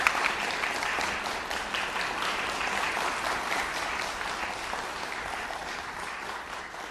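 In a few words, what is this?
audience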